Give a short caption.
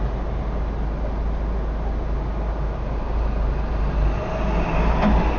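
Steady low rumble of a car's engine and road noise heard inside the cabin as the car slows to a stop and stands idling at traffic lights, with the sound of other traffic rising and falling outside.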